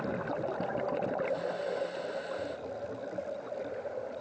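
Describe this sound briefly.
Scuba divers' regulator exhalations heard underwater.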